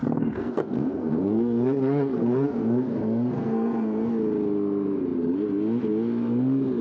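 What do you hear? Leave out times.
Snowmobile engine revving up and down again and again as the sled is worked through deep snow.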